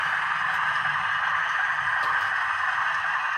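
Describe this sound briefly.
Model Class 03 diesel shunter running slowly with its LokSound V4 sound decoder on: a faint, steady diesel engine sound from the locomotive's small speaker, with the noise of its motor, which the owner finds noisy with this decoder.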